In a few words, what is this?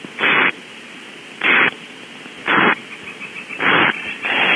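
barn owl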